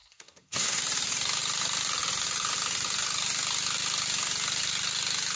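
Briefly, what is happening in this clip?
Pneumatic impact wrench hammering on the lug nuts of a heavy truck's front wheel.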